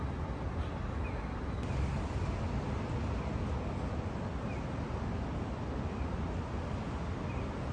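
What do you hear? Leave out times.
Steady city road traffic noise from the streets below, a continuous low rumble of passing vehicles.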